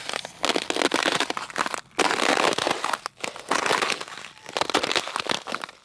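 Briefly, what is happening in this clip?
Rubber boots stepping on the thin ice of a frozen puddle over gravel, the ice cracking and crunching underfoot in a run of crackly spells with short pauses between them.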